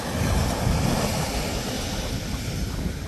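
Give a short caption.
Surf washing onto the beach, with wind buffeting the microphone.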